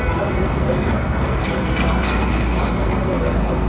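Loud steady low rumble of outdoor noise, with voices of people calling out in the distance.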